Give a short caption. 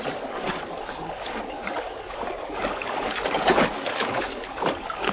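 Water splashing and churning in irregular bursts as crocodiles thrash in a shallow pool.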